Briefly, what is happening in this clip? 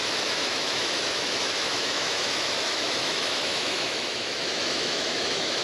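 Mountain stream rushing.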